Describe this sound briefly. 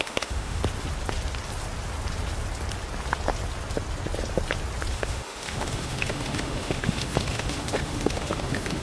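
Rain falling steadily, a dense patter of drops with scattered sharper clicks.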